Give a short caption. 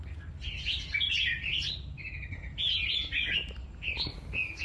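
Red-whiskered bulbuls singing.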